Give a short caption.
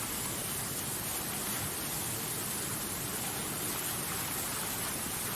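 Fast mountain river water rushing over boulders in whitewater rapids.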